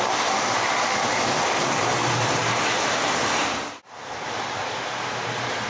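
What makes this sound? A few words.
model train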